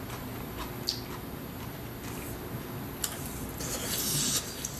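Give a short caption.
Eating at the table: scattered sharp clicks of chopsticks against bowls, and chewing.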